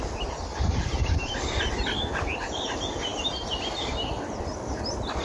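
Small birds chirping in short calls against a steady outdoor background, with a brief low rumble on the microphone about a second in.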